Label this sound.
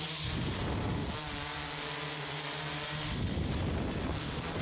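multicopter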